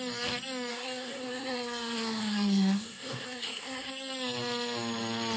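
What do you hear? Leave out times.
Handheld pen-style electric grinder whining as its bit grinds into a cured epoxy resin coaster. The motor's pitch sags under pressure and recovers, with three brief dips where the grinding lets up.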